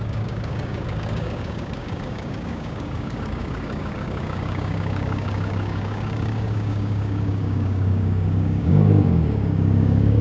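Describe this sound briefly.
A procession of Volvo cars driving slowly past, engines running at low revs. Short rev blips come now and then.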